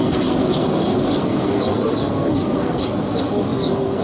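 EMU local train running away down the track, its rumble slowly fading, with a steady run of short high chirps, about two or three a second.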